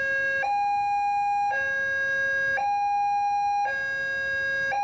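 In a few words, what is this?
level crossing siren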